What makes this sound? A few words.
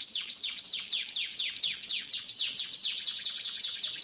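canary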